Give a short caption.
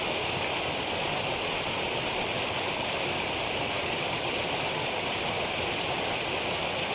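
Small brook cascading over rocks in a series of little falls: a steady rush and splash of water.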